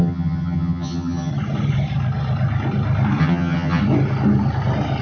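John Deere 5310 tractor's diesel engine running steadily under load while its front dozer blade pushes loose soil.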